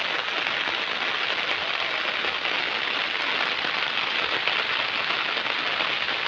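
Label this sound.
rain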